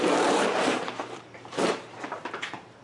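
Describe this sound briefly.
Handling noise of a foam-lined cardboard shipping box: rustling and scraping of foam and cardboard.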